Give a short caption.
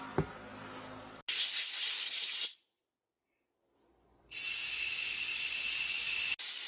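Aerosol cleaner sprayed onto disassembled brush-cutter carburetor parts to clean off built-up grime: a series of short hissing bursts, some in quick succession.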